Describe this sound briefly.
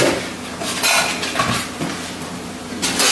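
Cardboard and foam packing pieces rustling and scraping as they are handled and lifted out of a printer's shipping box, in several short bursts.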